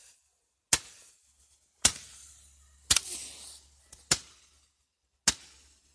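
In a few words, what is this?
firework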